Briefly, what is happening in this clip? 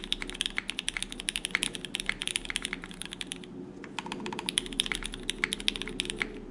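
Typing on a mechanical keyboard with Cherry MX Red linear switches lubed with 205g0, in an o-ring-mounted board with a UHMWPE plate and GMK keycaps. A few separate key presses come first.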